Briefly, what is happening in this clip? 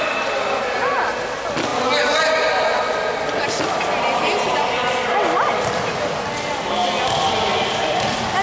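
Basketball game: a ball bouncing on a hard court, mixed with players' and onlookers' shouts and chatter.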